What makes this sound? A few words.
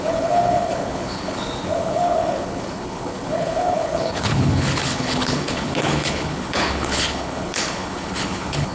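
plastic stencil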